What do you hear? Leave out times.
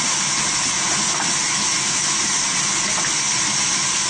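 Large vertical band saw running and ripping a log lengthwise: a steady high hiss of the blade in the wood, swelling louder in stretches.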